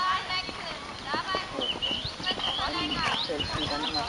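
Hoofbeats of a ridden horse moving on grassy ground, coming close: a run of dull, irregular thuds.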